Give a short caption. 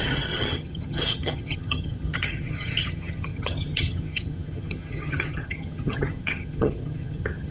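Close-miked chewing and wet mouth sounds of a man eating roast chicken, with scattered small clicks and smacks over a steady low hum.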